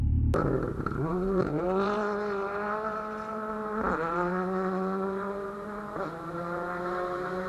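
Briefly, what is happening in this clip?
A rally car's deep engine rumble with a rapid string of sharp cracks and pops.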